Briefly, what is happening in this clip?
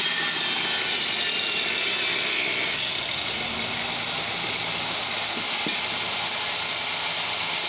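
Circular saw mounted under a homemade wooden table running continuously and cutting wooden boards.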